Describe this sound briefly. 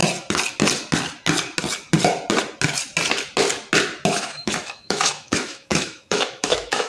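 Spoon scraping and knocking the leftover-rice mixture out of a plastic tub into a frying pan.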